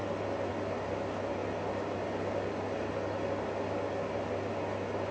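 Electrolux EWF 16589 W front-loading washing machine running in its rinse phase: a steady low hum under an even rushing noise.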